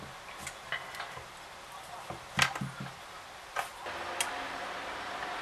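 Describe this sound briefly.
Scattered light clicks and taps of hands pressing masking tape onto a club hammer's head.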